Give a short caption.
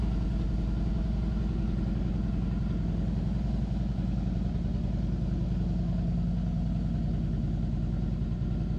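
Harley-Davidson V-twin engine running steadily at low revs, heard close up from the handlebar mirror.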